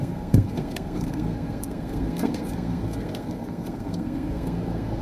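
City street traffic noise: a steady low rumble and hum of vehicle engines, with one sharp knock about half a second in and scattered light clicks.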